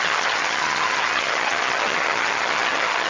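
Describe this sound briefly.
Studio audience applause.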